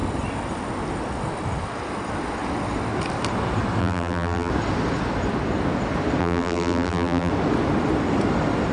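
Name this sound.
traffic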